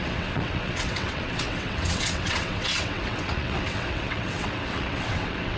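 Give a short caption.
Yellow padded paper mailer being torn open and handled.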